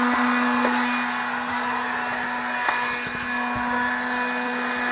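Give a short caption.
Small rechargeable handheld vacuum cleaner running steadily as it picks up dog hairs: a steady motor hum over a rush of air.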